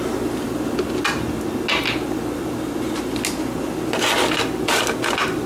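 Plastic and glass parts of a vintage Hamilton Beach Mini Drip coffee maker being handled: a few separate sharp clicks and knocks as the carafe and brown filter basket are moved, then a denser patch of taps and rustling about four seconds in as a paper filter is set into the basket.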